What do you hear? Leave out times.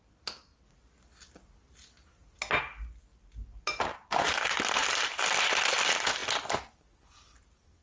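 Handling sounds of food prep: a plastic spoon scraping wet food out of a foil tray with scattered clicks.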